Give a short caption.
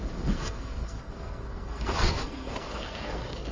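Steady low rumble of wind and sea noise on the microphone.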